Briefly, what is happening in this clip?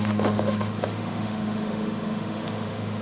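A steady low mechanical hum.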